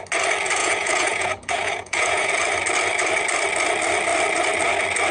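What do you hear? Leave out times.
Floppy disk drive reading a dirty 3.5-inch disk, making a grinding noise: a few short rough bursts.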